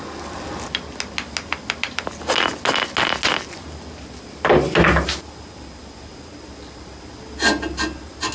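Light metal clicks and knocks as the crank handle is taken off an antique cast-iron rotary grater and handled on a wooden workbench. A quick run of small ticks comes about a second in, then several louder knocks, a heavier clunk about five seconds in, and a few more clicks near the end.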